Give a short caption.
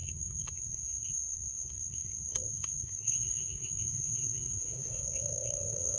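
Outdoor insect drone, a steady high-pitched note, over a constant low rumble. Scattered faint bird chirps and a few light knocks come through.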